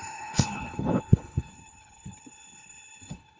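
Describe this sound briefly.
Clicks and knocks of a 1974 VW Beetle's accelerator pedal and its fittings being worked by hand, testing the travel of a newly fitted throttle cable.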